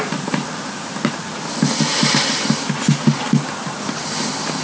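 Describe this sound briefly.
Soft, faint thumps and taps of fingers pressing and patting play dough onto a wooden tabletop, with a few light scrapes.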